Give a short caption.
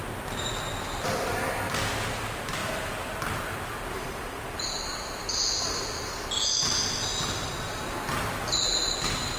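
Basketball game in a large gym hall: the ball bounces repeatedly on the court and sneakers squeak in short high-pitched chirps as players run and cut, with the sounds echoing around the hall.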